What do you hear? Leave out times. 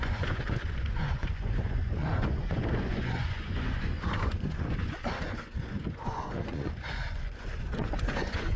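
Mountain bike descending a rocky dirt trail: a steady rumble of tyres over stones and wind on the mic, with the chain and frame rattling and the rear hub ratcheting in quick clicks.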